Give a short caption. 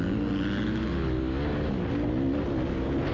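A racing engine revving hard, loud throughout, its pitch rising and falling over and over as it accelerates and backs off.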